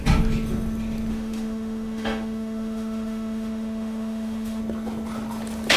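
Hydraulic waste press's power unit humming steadily, with a few knocks and clatters, the loudest about five and a half seconds in.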